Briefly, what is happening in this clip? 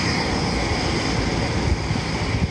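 A landed police helicopter's turbine and rotor running on the ground, with a steady hiss and a low rotor throb.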